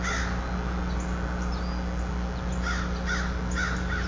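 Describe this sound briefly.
Bird calls in runs of quick, repeated notes.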